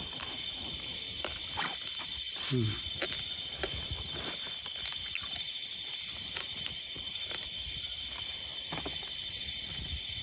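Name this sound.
insects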